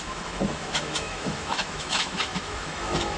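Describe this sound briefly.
Wooden shed framing being handled by hand.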